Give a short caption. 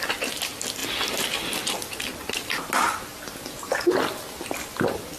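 A man eating extremely spicy noodles, chewing and slurping, breaking into repeated sharp coughs and throat clearing from the heat.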